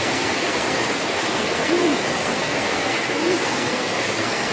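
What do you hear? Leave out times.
Steady rushing of a small river flowing over rocks.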